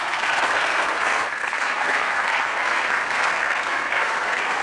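Applause from the members of a parliament at the close of a speech. It builds up in the first half-second and then holds steady and dense.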